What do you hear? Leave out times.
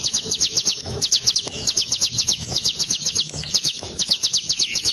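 Ciblek gunung, a caged prinia, singing a long rolling trill of very rapid, high repeated notes that runs on almost unbroken, pausing only briefly now and then.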